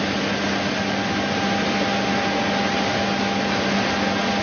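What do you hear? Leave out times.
Macmazza TS 70 horizontal beam saw running.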